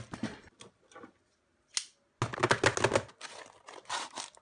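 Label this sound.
plastic packaging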